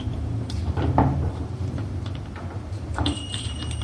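Multimeter probe tips ticking and scraping faintly on the pins of an 8-pin timer relay, then from about three seconds in a steady high continuity beep from the multimeter: pins 1 and 4, the timer's normally closed contact, are connected while the timer is unpowered.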